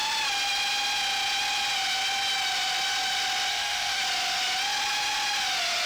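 Armattan Gecko 3 FPV quadcopter's brushless motors and propellers whining in flight, a steady high pitch that dips slightly twice near the end.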